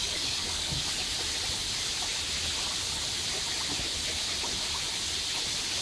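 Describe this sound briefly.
Shallow stream water running over stones: a steady, faint hiss with no distinct splashes.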